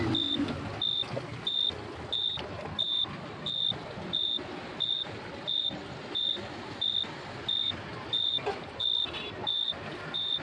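The buzzer of an Arduino irrigation controller beeps a short high tone about one and a half times a second: its alarm that the soil is dry and the water tank is empty. Water being poured through a plastic funnel into the tank splashes underneath.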